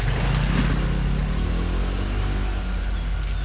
Fongshan, Kaohsiung - Beside the railroad